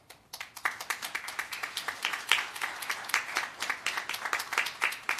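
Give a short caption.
A small crowd applauding, the separate claps easy to pick out.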